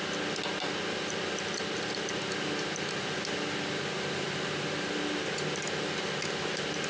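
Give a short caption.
Scattered light metallic clicks and clinks of a ratchet wrench and steel knife being worked on a thickness planer's cutterhead while the knife is set and its clamp bolts tightened, over a steady hum.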